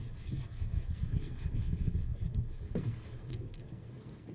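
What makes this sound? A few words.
fishing reel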